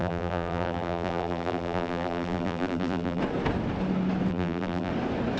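Two coupled TEM18 diesel shunting locomotives passing close by: steady engine noise and the clatter of wheels on the rails, with a few sharp clicks.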